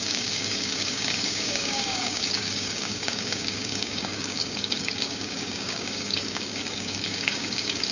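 Onion and green capsicum chunks sizzling in hot oil in a nonstick pan over a high flame: a steady hiss with scattered small crackles. A silicone spatula stirs them at first.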